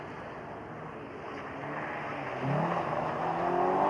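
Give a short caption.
Renault Clio rally car's engine revving hard and dropping back again and again, the pitch climbing with each burst of throttle and falling as the driver lifts off.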